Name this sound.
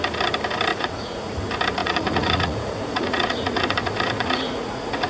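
food handling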